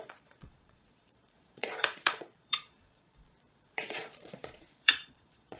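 A metal utensil scraping and clinking against a ceramic mixing bowl while tomatoes are scooped out, in a few short bursts about two and four seconds in, with one sharp clink about five seconds in.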